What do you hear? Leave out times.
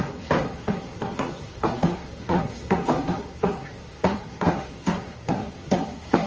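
Meat cleavers chopping raw chicken on thick wooden tree-trunk chopping blocks.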